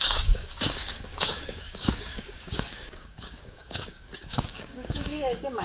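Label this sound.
footsteps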